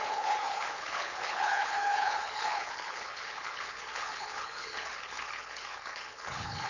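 Congregation applauding, the clapping slowly dying away over several seconds.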